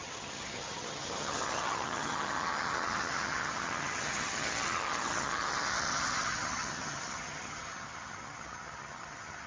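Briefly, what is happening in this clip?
Cars passing on a road.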